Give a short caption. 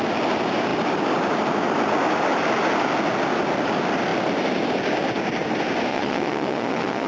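Steady roar of waves breaking and surf washing up the beach.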